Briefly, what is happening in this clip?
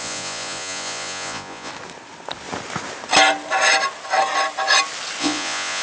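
Trout fillets and hash browns sizzling in a frying pan, with a metal spatula and fork scraping and clinking against the pan.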